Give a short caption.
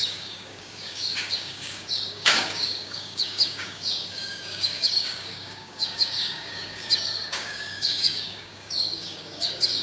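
Small birds chirping over and over, a steady run of short high chirps with a few fainter, longer whistled notes.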